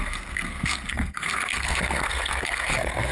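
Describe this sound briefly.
Whitewater of a breaking wave rushing and splashing over a GoPro's waterproof housing, heard muffled through the case, with heavy low buffeting as the camera goes through the foam.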